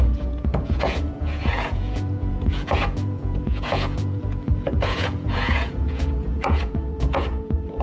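Chef's knife cutting a crisp apple on a wooden cutting board: irregular sharp knocks as the blade meets the board, with crunching slices through the apple between them.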